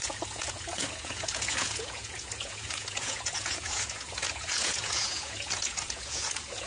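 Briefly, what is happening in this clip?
Split bamboo strips clattering and scraping against each other and the dry ground as they are picked up and laid crosswise into a weave.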